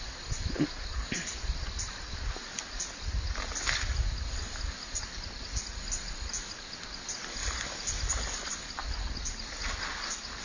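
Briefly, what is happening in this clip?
Forest insects chirring steadily, a high continuous buzz with a fast even pulse, over a low rumble, with scattered short snaps and rustles of vegetation.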